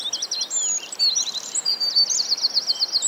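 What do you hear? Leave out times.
Several songbirds singing and chirping, with many quick high trills and repeated notes over a steady background hiss.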